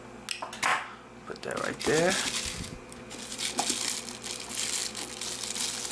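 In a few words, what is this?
plastic wrapping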